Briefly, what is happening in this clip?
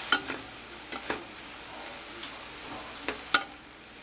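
Ground chuck with chopped onion and green bell pepper sizzling in a skillet as a metal utensil stirs and breaks up the meat, clinking and scraping against the pan several times.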